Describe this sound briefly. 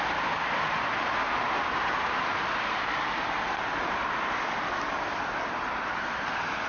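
City road traffic.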